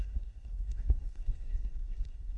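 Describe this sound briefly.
Muffled underwater sound through a GoPro's waterproof housing.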